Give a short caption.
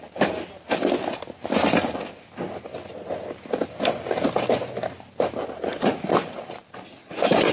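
Miniature kitchen pieces and their packaging being handled during unboxing: intermittent rustling, light scraping and small taps.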